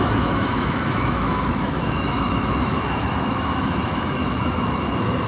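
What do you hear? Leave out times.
R160A-2 subway train pulling out of the station and running off into the tunnel, with wheel and rail rumble.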